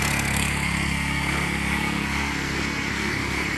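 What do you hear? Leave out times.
212cc single-cylinder small engine on a lawn-tractor go-kart running steadily under load, driving the kart through a centrifugal clutch and belt.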